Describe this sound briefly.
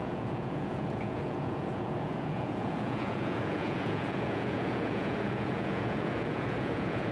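MTR Tsuen Wan line M-Train running at a station, heard from on board as a steady rumble of motor and wheels on rail.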